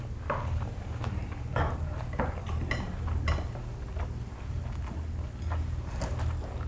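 Chopsticks and tableware clinking and tapping against dishes at a meal table, in scattered separate clicks over a steady low hum.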